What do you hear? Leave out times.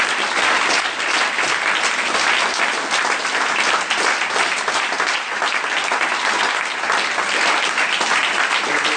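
An opera audience clapping steadily in a standing ovation at the curtain call, a dense, unbroken sound of many hands.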